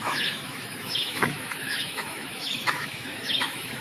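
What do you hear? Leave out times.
Small birds chirping in short, irregular calls.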